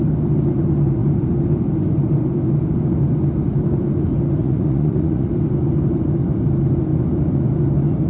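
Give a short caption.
Steady cabin noise of a Boeing 737-700 in flight: a constant drone of its CFM56-7B jet engines and airflow over the fuselage, with an even low hum and no change in pitch or level.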